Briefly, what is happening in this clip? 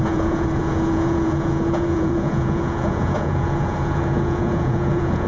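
Metrowagonmash 81-731.25 diesel multiple unit running at speed during a 0–100 km/h acceleration: a steady diesel engine drone under a loud, even rushing of wheels on rail.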